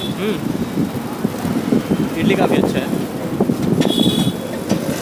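Road traffic on a busy city street, with people talking close by; a brief high-pitched sound cuts through about three and a half seconds in.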